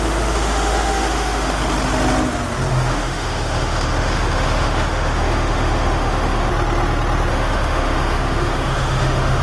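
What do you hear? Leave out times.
Belarus tractor's diesel engine running steadily under load as it pulls a mounted plough through the soil, heard close up.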